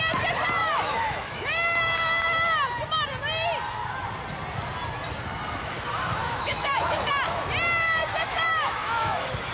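Girls' high-pitched shouts and calls during a volleyball rally, including one long held call about two seconds in and a burst of calls near the end, with a few sharp hits of the volleyball, over the steady din of a busy hall.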